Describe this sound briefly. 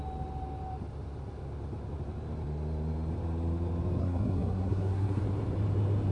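BMW R1250 RT boxer-twin engine running on the move, with wind and road noise, heard from on the bike.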